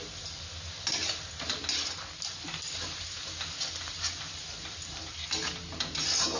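Spatula scraping and stirring a spice masala around a kadhai, with irregular scrapes over the steady sizzle of the masala frying in mustard oil.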